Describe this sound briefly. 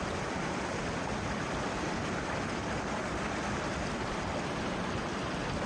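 Shallow river water flowing over stones: a steady rush.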